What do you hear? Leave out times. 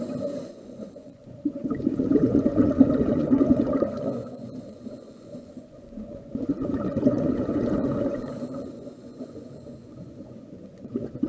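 Scuba regulator breathing underwater.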